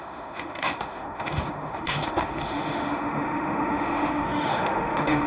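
Plastic DVD case being handled: a few sharp clicks, the loudest about half a second in and more around two seconds in, over low rustling, with a faint steady hum in the second half.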